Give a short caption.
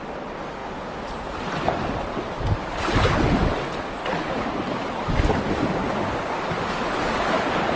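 Water splashing and washing around a kayak on a shallow river, with wind buffeting the microphone.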